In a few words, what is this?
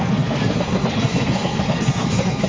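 passenger train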